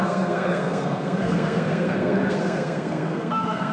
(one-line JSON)
{"title": "Zeleznicka stanica, (Train station) Belgrade", "date": "2011-06-15 17:44:00", "latitude": "44.81", "longitude": "20.46", "altitude": "77", "timezone": "Europe/Belgrade"}